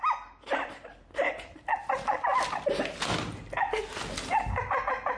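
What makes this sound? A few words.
laughter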